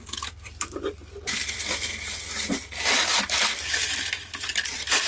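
Hands opening a cardboard shipping box and rustling the packing inside, with small clicks at first and a denser run of crackling and rustling from about a second in.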